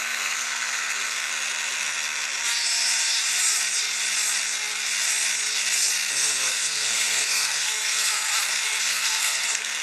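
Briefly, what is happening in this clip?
Small electric motor of a homemade bead-making lathe running with a steady hum, while a wooden bead on its spindle is shaped by hand.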